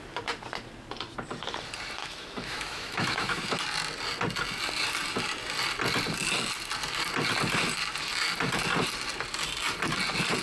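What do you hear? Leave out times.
Large auger bit boring through plywood: a continuous dry scraping and crackling of wood being cut, broken by many sharp clicks.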